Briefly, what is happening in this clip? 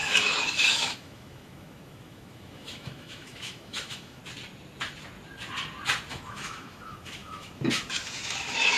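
A spoon stirring sugar into coconut water in a non-stick pan, scraping and knocking against the pan's bottom and sides.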